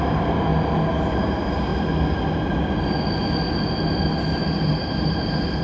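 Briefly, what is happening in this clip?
A Jakarta MRT metro train pulling into an underground station and braking to a stop, with several high squealing, whining tones that shift in pitch as it slows.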